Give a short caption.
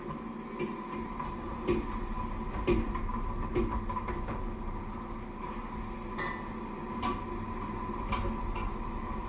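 Scattered light clicks and knocks of kitchen utensils on a wooden cutting board and counter, over a steady hum.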